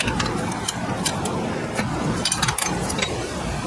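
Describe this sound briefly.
Small metal clicks and clinks as bolts are handled and threaded by hand into a new scooter swing arm, over a steady low rumble of background noise.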